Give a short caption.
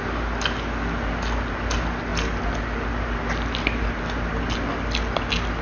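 A person chewing and eating close to the microphone, with irregular wet smacks and clicks over a low steady hum.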